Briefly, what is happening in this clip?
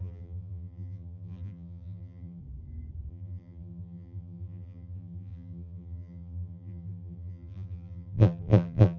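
A plastic squeeze bottle of puffy paint being knocked nozzle-down, in quick runs of sharp taps.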